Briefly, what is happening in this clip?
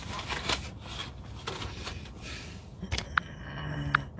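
Takeout food packaging being handled: a run of clicks, crackles and scrapes.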